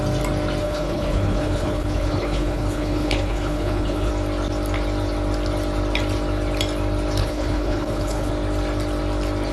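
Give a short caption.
A few light clinks of a metal fork against a ceramic plate, over a steady bed of sustained tones.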